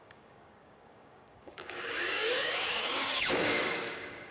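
Power drill driving a wood screw into a sawhorse leg: the motor spins up with a rising whine for about a second and a half, then winds down quickly. A short click near the end.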